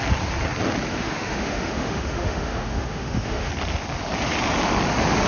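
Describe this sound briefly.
High surf breaking on the beach, with wind buffeting the microphone.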